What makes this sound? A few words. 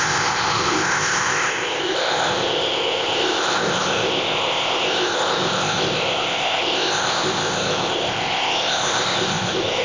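vacuum cleaner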